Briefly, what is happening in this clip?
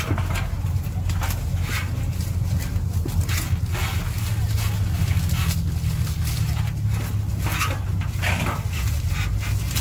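Apple tree leaves and branches rustling, with scattered short snaps and clicks, as gala apples are picked by hand from a ladder, over a steady low rumble.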